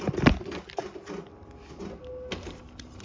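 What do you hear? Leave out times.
Receipt printer at a post office counter running, with a steady mechanical hum and rapid clicking.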